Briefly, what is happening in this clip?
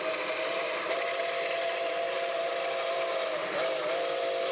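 Nickel Plate Road 765 steam locomotive blowing one long, loud blast on its chime steam whistle as it approaches: several tones sounding together as one chord.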